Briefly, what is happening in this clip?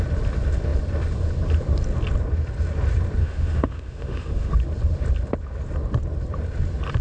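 Wind buffeting the microphone and water rushing past a windsurf board under sail, a loud, steady rush.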